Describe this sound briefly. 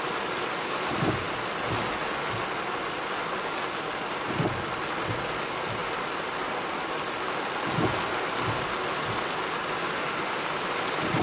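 Heavy rain drumming on a truck's roof and windshield, heard from inside the cab as a steady hiss.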